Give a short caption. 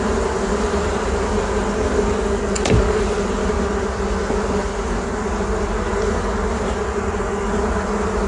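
A honeybee colony humming steadily from an open hive as its frames are worked.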